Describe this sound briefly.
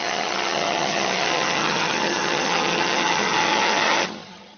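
Super-modified four-wheel-drive pulling truck's engine at full throttle, hauling a weight-transfer sled, its pitch rising steadily as the revs climb.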